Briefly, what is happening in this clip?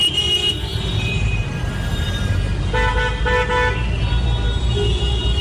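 Car horns honking in a traffic jam.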